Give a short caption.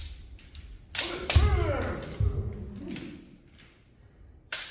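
Kendo sparring on a wooden dojo floor.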